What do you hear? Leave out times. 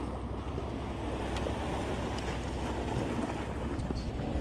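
Sea surf washing over a rocky shore, a steady rushing noise, with wind buffeting the microphone.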